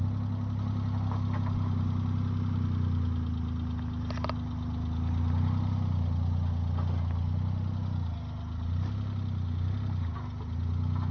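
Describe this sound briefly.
Suzuki Jimny's small engine running at low revs as it crawls over rocks, the revs rising and falling with the throttle. A few sharp knocks stand out along the way.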